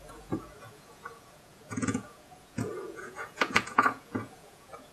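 Small kitchen knife cutting and paring pumpkin on a plastic cutting board: a handful of irregular knocks and short cutting scrapes.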